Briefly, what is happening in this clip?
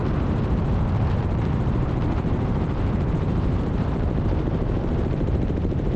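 Helicopter in flight: steady, loud rotor and engine noise picked up by a camera mounted outside the airframe.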